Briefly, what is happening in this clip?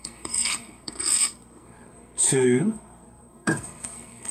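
Scattered metal clinks, knocks and light scrapes as a measuring cup scoops flour from a metal canister, is levelled off with a knife and is knocked against a stainless steel mixer bowl to empty it.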